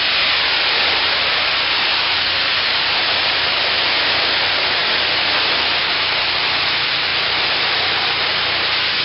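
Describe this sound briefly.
Hot-water pressure washer spraying: a loud, steady hiss of the water jet against a door and concrete, with a low steady hum underneath.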